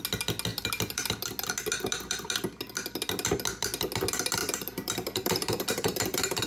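Fork beating eggs in a glass bowl: rapid, steady clinking of metal on glass, several strokes a second, stopping abruptly at the end.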